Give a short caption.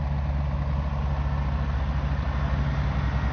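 Scania G 480 truck's six-cylinder diesel engine running at low, steady revs as the truck manoeuvres slowly.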